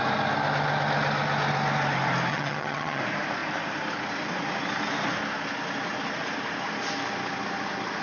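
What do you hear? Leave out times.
Vacuum pump truck running steadily, with a thin steady whine over the engine.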